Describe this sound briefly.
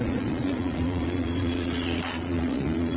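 Conveyor pizza oven running: a steady blower rush with a low hum.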